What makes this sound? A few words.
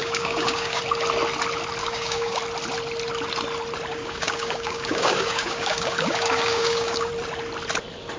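water splashing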